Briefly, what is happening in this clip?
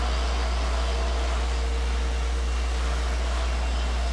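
A steady machine drone: a deep, even rumble with a constant hum over it.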